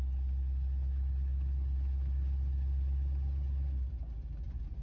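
Steady low drone of a 1976 Chevy K10's 350 small-block V8 and drivetrain, heard inside the cab while driving. About four seconds in, the drone gives way to a lower, choppier rumble.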